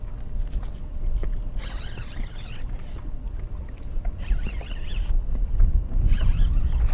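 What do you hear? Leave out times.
Steady wind buffeting the microphone.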